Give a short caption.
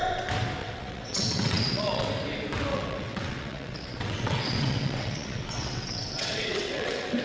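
Basketball game in a gym: the ball bouncing on the hardwood floor, sneakers squeaking, and players calling out, all echoing in the large hall.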